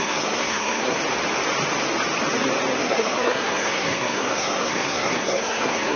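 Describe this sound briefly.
Steady wash of water splashing from several swimmers doing front-crawl laps in an indoor pool.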